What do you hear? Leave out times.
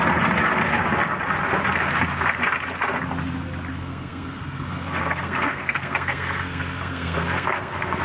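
Volvo excavator's diesel engine running steadily while its bucket rakes and pats down riprap rock on the slope.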